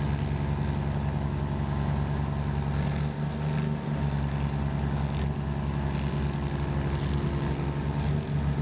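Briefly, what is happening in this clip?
Two stump grinders running under load, their engines steady as the cutting wheels grind into large cypress stumps. The low engine pulse dips briefly a few times.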